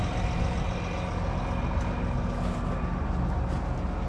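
Tractor diesel engine running steadily while the tractor stands parked, heard from beside the disc harrow hitched behind it.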